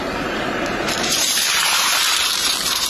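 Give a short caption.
Water sloshing and trickling, mixed with the clatter of river pebbles tumbling into a stone pot.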